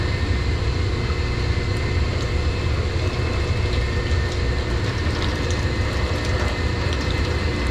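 Steady low drone of running boiler-room machinery, with a few steady whining tones above the rumble and occasional faint clicks.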